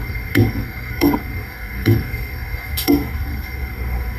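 A series of sharp single clicks, irregularly spaced about once a second, as the Honda CRF450R engine is turned over by hand with its cam cover off.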